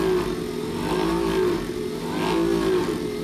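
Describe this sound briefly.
Handheld electric percussion massager running.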